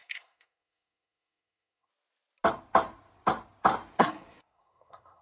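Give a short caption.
Hammer knocking on the edge of a glued-up butcher-block panel of wooden boards held in bar clamps.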